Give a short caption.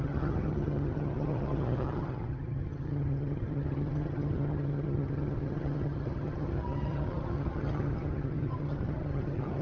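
Honda Airblade scooter's single-cylinder engine running at slow city-traffic speed under a steady low rumble of wind and road noise, with other motorcycles and vehicles passing close by.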